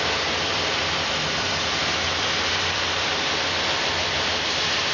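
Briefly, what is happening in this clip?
Stahl Maxi CNC robotic buffing machine running: its spinning cloth buffing wheel and drive motor make a steady loud hiss over a low hum while a femoral knee implant is polished against the wheel.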